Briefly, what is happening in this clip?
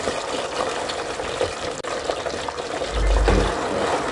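Potatoes sizzling and crackling in a pot of hot oil as a batch of raw crinkle-cut fries is dropped in and stirred with a plastic slotted spoon. This is the first, partial fry of the chips.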